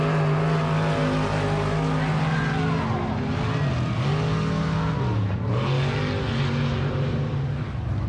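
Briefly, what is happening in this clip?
Engines of several dirt-track race cars running around the oval. Their note drops and climbs again a few times as the cars lift off for the turns and get back on the throttle.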